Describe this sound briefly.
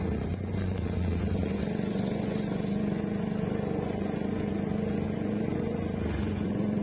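Motorcycle engine running steadily at cruising speed, heard from the rider's own bike.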